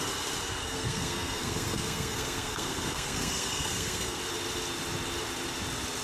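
Align T-Rex 600 nitro RC helicopter's OS-55HZ-H glow engine running steadily, a few even tones holding pitch, with wind buffeting the microphone.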